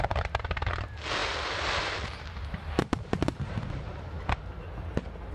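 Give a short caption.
Aerial fireworks shells bursting in an irregular series of sharp booms over a steady low rumble.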